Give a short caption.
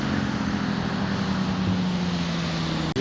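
Motorcycle engines revving and passing at speed through bends, in about four separate passes cut one after another, the pitch gliding up and down with each pass.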